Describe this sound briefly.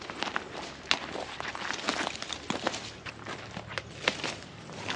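Footsteps on a dry, stony dirt trail: an uneven run of scuffing steps climbing a slope.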